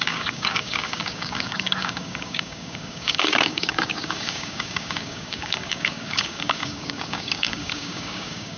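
Close rustling and crackling of grass stems under searching hands, with scattered sharp clicks; one louder rustling burst about three seconds in.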